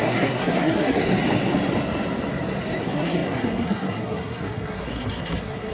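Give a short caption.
Budd R32 subway train running through the station without stopping.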